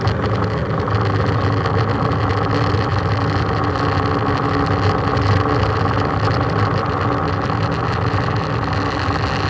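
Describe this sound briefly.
Motorcycle engine running on the move, heard from the bike itself with wind rush.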